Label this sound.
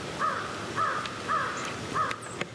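crow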